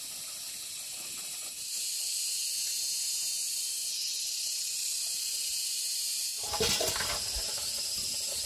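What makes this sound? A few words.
insects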